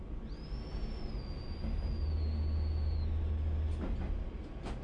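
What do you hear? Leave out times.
Diesel railcar running along a single-track line, heard from the cab: a steady low engine and rolling rumble.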